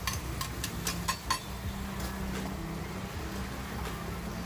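Rapid sharp taps of a metal cooking utensil at a street-food stall, about four a second, stopping about one and a half seconds in, over the steady low hum of a running vehicle engine.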